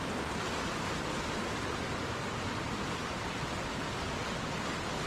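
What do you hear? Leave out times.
Rushing water of a fast, raging river: a steady, unbroken rush.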